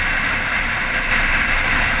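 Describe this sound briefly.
Motorcycle riding along at road speed.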